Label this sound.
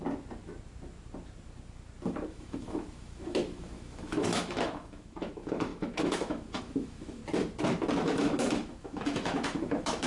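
plastic bottle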